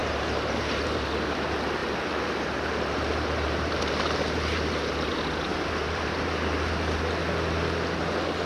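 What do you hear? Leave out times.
Shallow river riffle rushing steadily over rocks, with a constant low rumble underneath.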